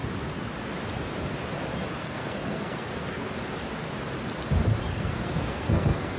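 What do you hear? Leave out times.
Thunderstorm: steady rain with rolling thunder.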